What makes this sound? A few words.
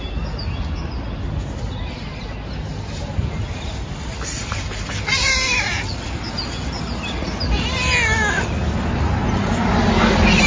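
cat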